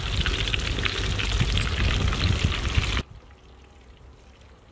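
Battered chicken pieces deep-frying in hot oil in an iron kadai: a dense, steady sizzle full of small crackles. It cuts off suddenly about three seconds in, leaving only a faint background.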